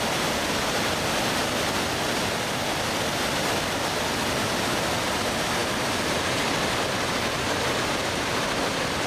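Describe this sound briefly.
Whitewater river rapids rushing steadily.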